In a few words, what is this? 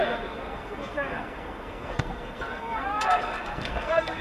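referee whistle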